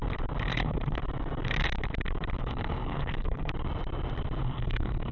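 Steady, loud rumble of a moving vehicle's engine and road noise, with a few brief knocks.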